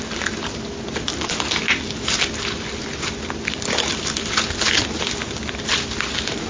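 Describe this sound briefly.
Hands squishing, stretching and kneading thick slime with clay worked into it: a continuous run of sticky crackles, pops and crinkly tearing sounds.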